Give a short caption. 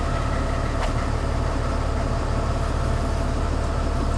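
Tractor diesel engine idling steadily with a few light clicks.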